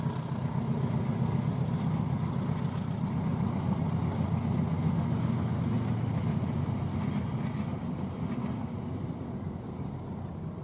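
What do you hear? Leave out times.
Diesel locomotive passing under power with a passenger train: a steady deep engine rumble with wheel and rail noise.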